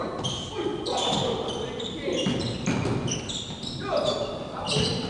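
Basketball practice on a hardwood gym floor: a ball bouncing several times, short high-pitched sneaker squeaks, and players' voices calling out in the background.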